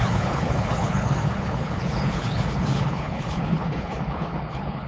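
SOB Treno Gottardo electric multiple unit (a Stadler FLIRT "Traverso") rolling away on the rails, its running noise fading steadily as it recedes round the curve. A few faint bird chirps come through as it dies away.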